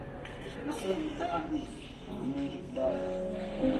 A boy from Gambia listens to a Jamaican pentecostal preacher on his boombox